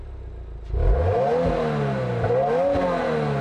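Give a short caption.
Stock exhaust of a 2022 Subaru WRX, its 2.4-litre turbocharged flat-four just started from cold: a high fast idle that slowly settles lower.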